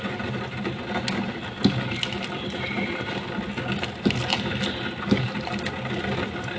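Metal ladle scooping chicken soup from a stainless steel pot and pouring it into a bowl: a few light clinks and splashes over a steady low hum.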